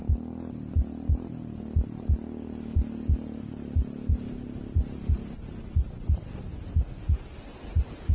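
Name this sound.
music beat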